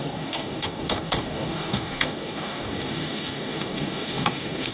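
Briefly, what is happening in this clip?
A series of sharp, brief clicks or knocks, about eight in an irregular scatter, over a faint steady background.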